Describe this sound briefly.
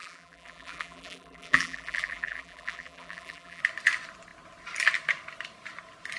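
Small screwdriver working the screws out of a clockwork toy car's clear plastic motor housing, with irregular clicking and rattling of the plastic parts and gears as the unit is handled.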